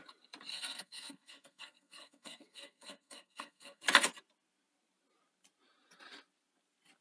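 A screwdriver working screws out of the metal chassis of a Betamax video recorder: a quick run of small clicks, about five a second, ending in one louder click, then a few faint clicks.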